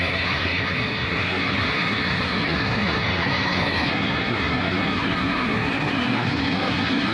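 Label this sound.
siren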